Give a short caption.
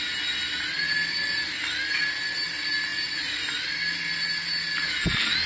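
Toy RC helicopter's small electric motors and twin stacked rotors whining at a high pitch.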